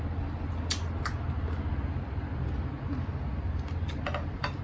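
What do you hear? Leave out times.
Chewing crisp, unripe green mango with the mouth closed, with a few sharp crunchy clicks scattered through, over a steady low hum.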